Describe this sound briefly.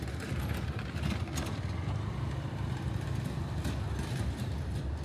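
A vehicle engine idling with a steady low rumble, over general city street noise, with a few short sharp clicks.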